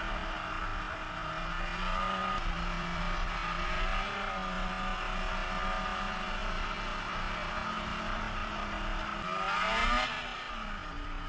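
Snowmobile engine running at a steady cruising pitch under way, revving up and back down about nine and a half seconds in. A low rumble of wind on the helmet-mounted microphone runs underneath.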